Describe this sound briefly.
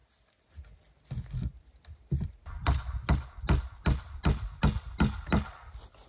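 An axe chopping into wood: one hard blow.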